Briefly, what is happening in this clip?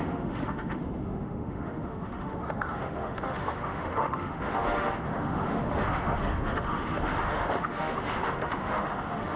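Seawater splashing and sloshing against a surfboard and the paddling arms, heard close up as a surfer paddles through choppy water.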